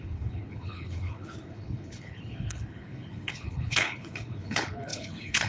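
Crows cawing: a run of four short, harsh calls about two-thirds of a second apart in the second half, over a steady low rumble of wind on the microphone.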